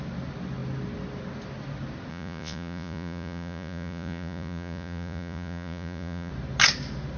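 Steady low hum of an indoor shooting range, broken by a faint gunshot about three seconds in and a single loud, sharp gunshot near the end.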